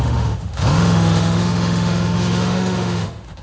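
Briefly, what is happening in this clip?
Rock bouncer buggy's engine revving hard in repeated bursts, the revs rising and falling over and over as it claws up a rocky hill climb.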